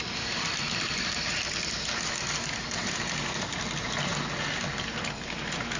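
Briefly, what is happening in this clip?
N-scale model tram running on its track: a small electric motor whine with many sharp clicks from the wheels on the rails.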